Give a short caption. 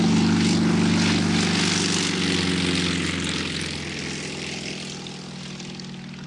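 Yakovlev Yak-55M's nine-cylinder M-14P radial engine and propeller running at high power for takeoff.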